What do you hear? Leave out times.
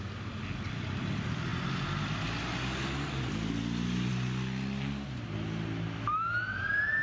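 Police motorcycle engines running as they ride past.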